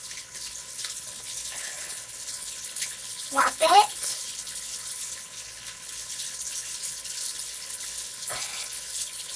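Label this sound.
faucet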